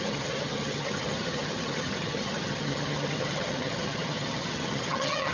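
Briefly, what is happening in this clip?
Chickens clucking.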